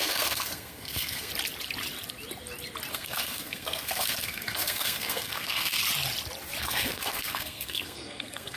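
Hands groping through shallow muddy water and wet plant debris: irregular splashing and rustling, loudest at the start and again around four and a half to six and a half seconds in.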